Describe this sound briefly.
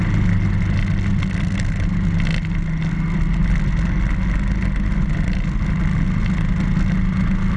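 BMW R1200GS motorcycle's flat-twin boxer engine running at a steady cruise, its drone shifting in pitch a few times as the revs change.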